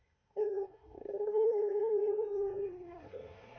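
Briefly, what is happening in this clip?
Barbary dove (ringneck dove, the Indonesian puter) cooing in the long drawn-out pelung style: a short note and a brief trill.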